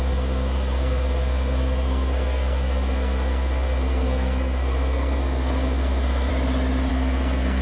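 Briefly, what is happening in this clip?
A heavy engine running steadily at idle, with a deep hum whose upper tones swell and fade in a slow, uneven beat.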